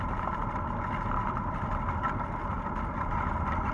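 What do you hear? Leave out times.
Wind buffeting the camera microphone while a bicycle tyre rolls over a wet road, with a steady hum throughout.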